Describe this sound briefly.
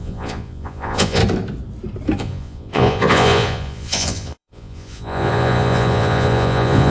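Irregular knocks and clunks of metal parts and tools being handled.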